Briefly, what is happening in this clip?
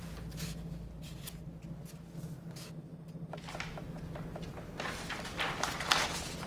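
Soft rustling and handling of paper sheets over a steady low room hum.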